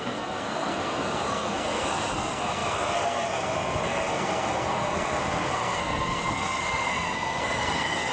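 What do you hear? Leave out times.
JR East E231-series ten-car electric train running past at speed as it arrives, its wheels clacking over the rail joints.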